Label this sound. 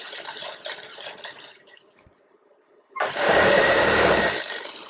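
sewing machine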